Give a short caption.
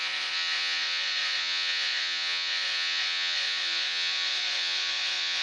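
A 775 DC spindle motor on a homemade CNC router running with a steady high-pitched whine, its small bit cutting a circular groove into wood.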